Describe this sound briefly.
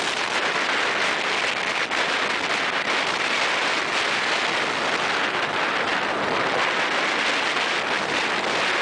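Steady rush of wind buffeting the microphone on a moving ride along a road, with vehicle and road noise mixed in.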